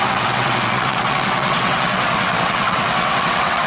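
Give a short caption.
2012 Harley-Davidson Road King's 103-cubic-inch V-twin engine idling steadily, with an even rhythm of firing pulses through its exhaust.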